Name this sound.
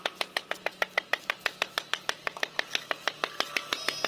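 hammer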